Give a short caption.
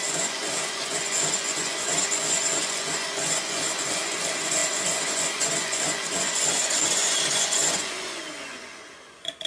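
Electric hand mixer beating cream cheese and butter in a glass bowl.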